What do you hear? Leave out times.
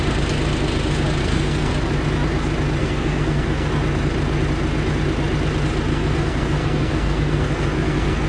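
Cummins LT10 six-cylinder diesel engine of a 1993 Leyland Olympian double-decker bus, heard from inside the passenger saloon, running steadily at one unchanging engine speed.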